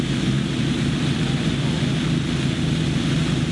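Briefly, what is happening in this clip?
Engine-driven water pump running at a steady speed, a constant low drone as it fills the Tiger Dam tubes with water through the hose.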